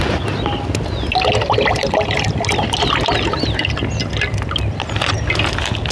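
A plastic pouch of cooking oil crinkling as it is snipped open with a knife, then the oil pouring in a thin trickling stream into oil in a metal karahi. A wood fire under the pan crackles with scattered sharp clicks.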